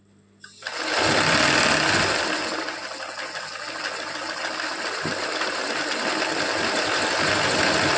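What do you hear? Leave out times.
Sewing machine running for free-motion embroidery, satin-filling small triangles with thread.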